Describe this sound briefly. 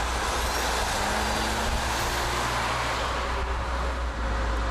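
Car driving at road speed: steady tyre and wind noise.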